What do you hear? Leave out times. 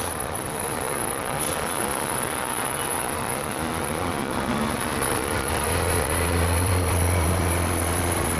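Steady road traffic of cars moving through an intersection.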